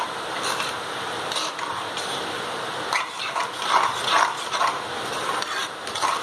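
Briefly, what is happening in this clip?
A slotted spatula stirring and scraping through thick chicken curry gravy in a frying pan, with irregular scrapes and clicks over a steady sizzle.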